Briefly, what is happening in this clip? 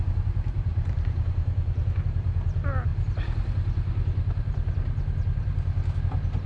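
Motorcycle engine running steadily with a low, evenly pulsing exhaust note.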